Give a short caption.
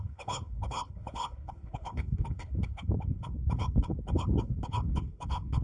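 Chukar partridges calling: long runs of rapid, evenly repeated chuck notes over a steady low rumble.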